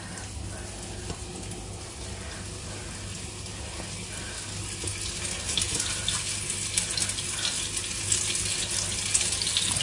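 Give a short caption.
Flour-dredged salmon strips frying in hot sunflower oil, sizzling and crackling.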